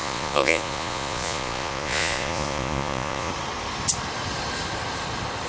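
Steady low rumble of city street traffic and outdoor background noise, with a faint steady hum in the middle and a single short click about three and a half seconds in.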